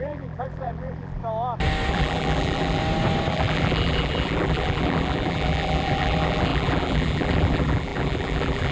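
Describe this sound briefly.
Motorcycle riding in traffic, recorded on a helmet camera: wind rushes over the microphone and the engine runs underneath.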